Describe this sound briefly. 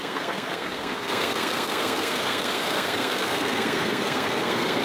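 Small rocky mountain stream tumbling over ice-coated rocks in a little cascade.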